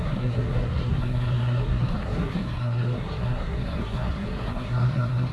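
A boat motor running steadily at low speed, a constant low hum, as the boat putts slowly around in circles.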